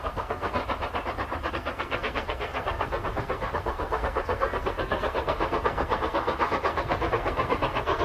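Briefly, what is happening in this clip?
LMS Stanier Black 5 4-6-0 steam locomotive running at speed with its train, a rapid even beat of exhaust growing steadily louder as it approaches.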